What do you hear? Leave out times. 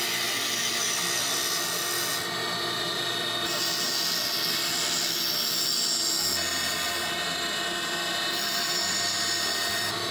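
Wood lathe spinning a wooden pen blank while a gouge cuts it, a steady scraping hiss of the tool on the wood.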